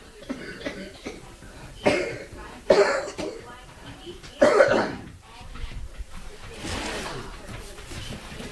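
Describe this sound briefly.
An elderly person coughing.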